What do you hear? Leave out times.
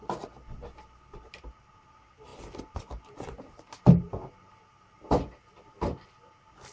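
Plastic wrapping and bags crinkling and rustling as parts of a cordless rotary hammer are unpacked from their cardboard box. Several sharp knocks and thuds come as the box and parts are handled and set down.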